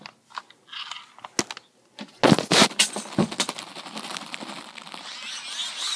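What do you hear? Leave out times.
Handling noise from the recording phone.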